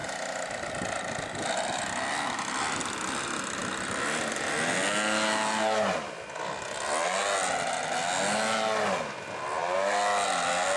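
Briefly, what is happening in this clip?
Extreme Flight Extra aerobatic RC plane's engine and propeller, the pitch repeatedly swooping up and down as the throttle is worked through 3D manoeuvres.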